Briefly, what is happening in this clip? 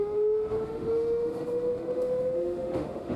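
Electric train heard from inside the car, its traction motors whining in a tone that rises steadily in pitch as the train picks up speed. A few wheel clacks over rail joints sound along the way.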